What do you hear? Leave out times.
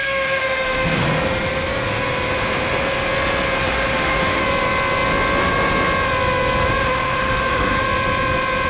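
Tricopter's motors and propellers running in flight, heard up close from the onboard camera: a steady buzzing whine whose pitch sags slightly.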